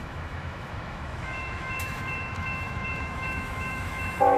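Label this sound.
train horn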